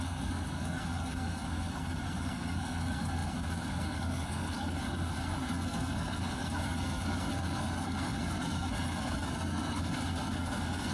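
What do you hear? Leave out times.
Yanmar AW70V rice combine harvester's engine and machinery running steadily as it harvests, growing louder as it comes closer.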